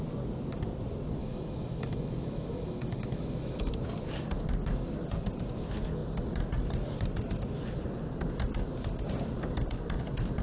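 Computer keyboard keys being typed: a few scattered clicks at first, then quicker runs of keystrokes from about three and a half seconds in, including repeated presses of the Enter key.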